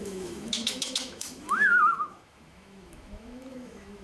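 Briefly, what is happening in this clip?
Racing pigeons cooing, a run of low repeated coos.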